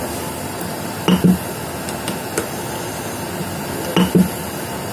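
MPCNC pen plotter clicking: two pairs of short, sharp clicks about three seconds apart, with a few fainter ticks, over a faint steady hiss.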